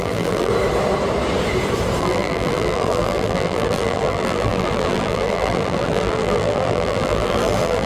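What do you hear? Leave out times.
Loaded double-stack container well cars rolling past: a steady rumble of steel wheels on rail, with wheels squealing now and then.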